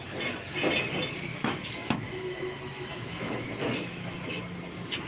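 Metal sand-casting flask halves clanking and knocking as the mold is pulled open and the halves are handled, with a few sharp knocks about one and a half seconds in and again near the end, over a steady low hum.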